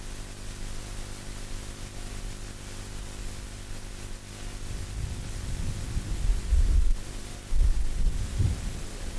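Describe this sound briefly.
Steady hiss and low hum of a faulty microphone.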